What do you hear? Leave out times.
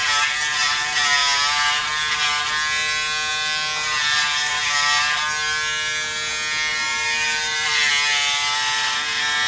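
Braun Series 5 5018s electric shaver running as it is drawn over the neck and jaw: a steady buzz whose pitch wavers slightly as the head moves over the skin, with a hiss above it.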